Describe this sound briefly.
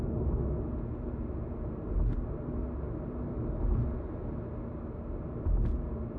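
Car driving at expressway speed, heard from inside: a steady low road and engine rumble.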